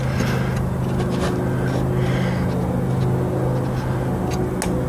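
A steady low hum throughout while a spring hose clamp is worked with slip-joint pliers onto a rubber transmission cooler hose, with one sharp click near the end.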